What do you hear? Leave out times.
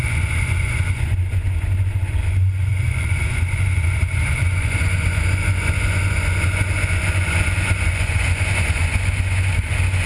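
A 1977 Corvette's 350 small-block V8 running under way, its pitch slowly rising as the car gathers speed.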